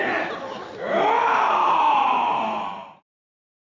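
A drawn-out human vocal cry, a wail that rises and then falls in pitch for about two seconds and fades away about three seconds in, after a shorter voiced sound at the start.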